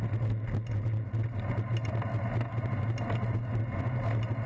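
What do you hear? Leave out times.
Steady, loud, muffled low rumble of wind and road vibration picked up by a handlebar-mounted GoPro Hero 2 on a moving bicycle, with a few brief knocks from bumps in the road.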